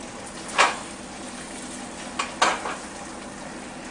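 A metal utensil knocking and scraping against a roasting tin while stuffing is scooped out of roast chickens: one sharp knock about a second in, then three quick ones near the middle. A steady sizzle from the pans runs underneath.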